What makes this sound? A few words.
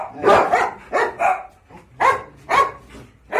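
dog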